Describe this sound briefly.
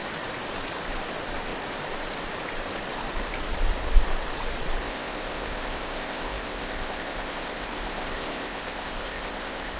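Steady rush of a rocky mountain creek below a waterfall, with a few brief low rumbles.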